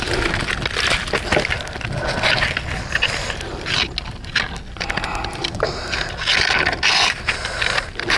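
Dry twigs and brush crackling and scraping as a hand scoop net and a stick are pushed and worked through them, in irregular bursts with the loudest rustling about two-thirds of the way through.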